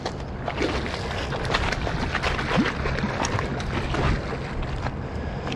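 River water running and lapping at a gravel shallows edge, with a scatter of small irregular splashes and clicks.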